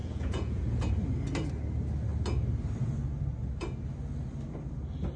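Footsteps on wooden scaffold boards: a handful of sharp, irregularly spaced knocks over a steady low rumble.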